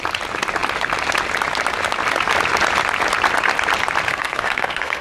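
Audience applauding: many hands clapping at once, starting up suddenly and then holding steady.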